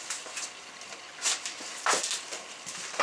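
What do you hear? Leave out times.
Fox skin being pulled by hand off a hanging carcass: irregular crackling and tearing as the hide separates from the meat, with scattered sharp snaps and rustles.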